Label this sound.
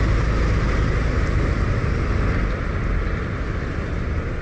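vehicle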